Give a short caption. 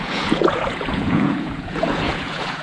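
Lake water lapping and sloshing quietly around the legs of a person wading in the shallows.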